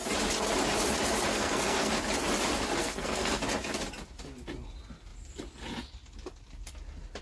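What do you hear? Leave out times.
Sandy grit being sieved through a mesh chip-basket sieve into a plastic bucket: a dense gritty rattle of stones on mesh and plastic.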